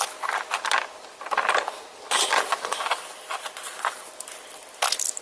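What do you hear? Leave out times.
Silver foil tape being torn and pressed onto a heat-tape cable on copper pipe.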